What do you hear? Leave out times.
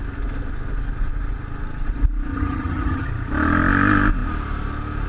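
Off-road vehicle engine running under load on a rough dirt trail, revving up and down repeatedly, with several sharp rev-ups.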